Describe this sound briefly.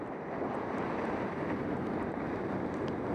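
Steady rush of wind over the microphone of a skier's action camera during a downhill run, mixed with the skis sliding over soft, wet snow.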